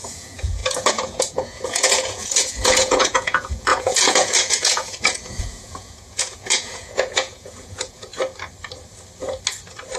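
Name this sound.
plastic parts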